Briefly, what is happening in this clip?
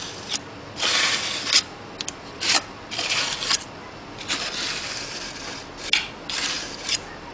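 Metal palette knife scraping heavy gel matte medium across a stencil on paper, in a long series of short, irregular strokes.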